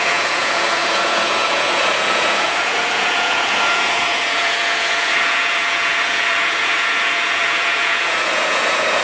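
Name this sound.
domino joiner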